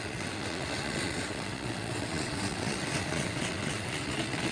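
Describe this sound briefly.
Double-stack intermodal container freight train rolling past at moderate speed: a steady rumble of wheels on rail.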